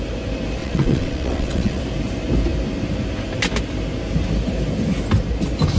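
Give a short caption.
Steady low mechanical rumble with a faint constant hum, heard inside a semi-truck cab, with a few faint clicks.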